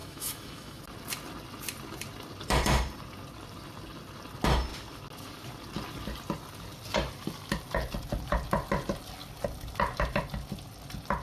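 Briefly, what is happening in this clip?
A wooden spatula stirring minced meat in a metal saucepan: a quick run of knocks and scrapes against the pan.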